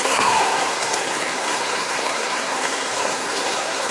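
Water lapping and trickling along a rocky bank, a steady hiss with many tiny drip-like ticks. A single short knock about half a second in.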